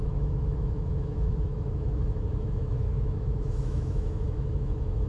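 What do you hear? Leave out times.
Cabin sound of an S-Bahn electric train running along the track: a steady low rumble of the wheels and running gear with a constant motor whine held at one pitch.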